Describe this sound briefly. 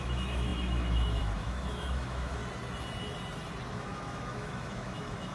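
Floodwater rushing and churning around partly submerged cars on a flooded street.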